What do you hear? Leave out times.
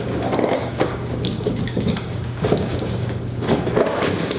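Scissors cutting through packing tape on a cardboard box, the cardboard scraping and crackling in irregular strokes.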